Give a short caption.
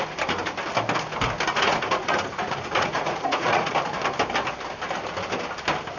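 Rain falling on a tin roof: a dense, steady, irregular patter of drops striking the metal.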